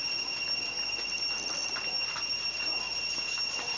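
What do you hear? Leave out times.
Forest ambience held by a steady high-pitched whine.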